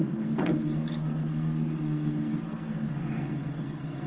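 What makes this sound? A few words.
boat motor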